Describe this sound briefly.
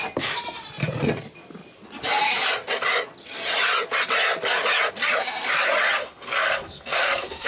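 A goat being hand-milked.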